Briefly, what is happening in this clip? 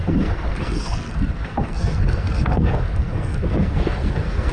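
Wind and water noise aboard a fishing boat.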